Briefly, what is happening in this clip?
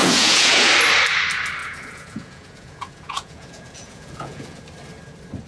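A single shot from a 6mm ARC AR-15-pattern precision rifle.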